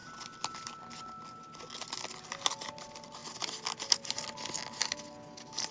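Paper envelope being torn open by hand: a run of short rips and crinkles, sharpest just after the start and again around the middle.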